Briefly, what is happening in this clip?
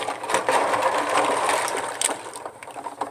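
Plastic lip gloss tubes and caps clattering and rattling against each other and the tub as a gloved hand swishes them through soapy water.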